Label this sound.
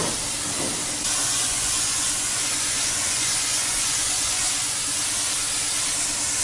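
hammering and hiss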